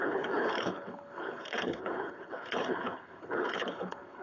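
A wrench working a stubborn rear brake caliper bolt on a Chevy Malibu, the bolt set with red Loctite. The metal grates, with a sharp click about once a second through the second half.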